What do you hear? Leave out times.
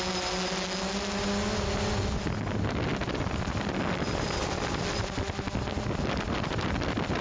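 DJI Phantom quadcopter's motors and propellers buzzing in flight, picked up by a GoPro mounted on the drone, with wind rushing over the microphone and a thin high whine.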